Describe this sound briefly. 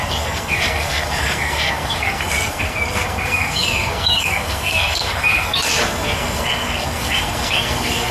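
Small birds chirping.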